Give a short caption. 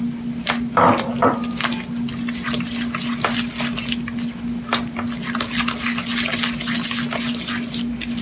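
Silicone spatula stirring and scraping beaten egg into creamed butter and sugar in a glass mixing bowl, in many short strokes.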